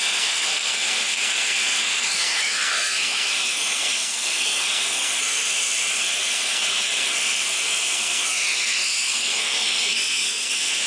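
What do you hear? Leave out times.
Brazing torch flame hissing steadily on a copper line joint at an evaporator coil, with a few brief swooshes in its tone as the torch moves.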